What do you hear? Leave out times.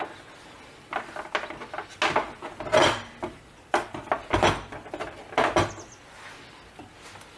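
Hands handling wire and small items on a hard tabletop: irregular clicks, taps and rubbing, with a few louder knocks.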